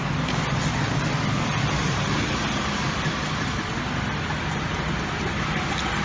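Steady street traffic noise with a constant low engine hum, and a few faint ticks over it.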